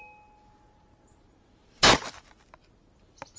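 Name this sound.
shovel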